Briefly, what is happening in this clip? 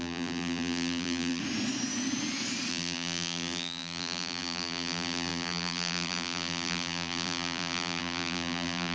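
Twin Williams FJ44 turbofans of a Cessna Citation C525 business jet running with a steady whine.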